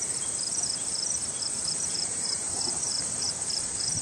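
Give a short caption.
Chirping insects: a steady high-pitched trill.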